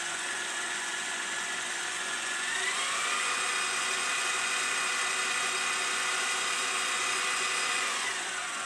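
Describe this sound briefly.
Titan TM20LV milling machine's DC spindle motor starting up and running with a steady whine.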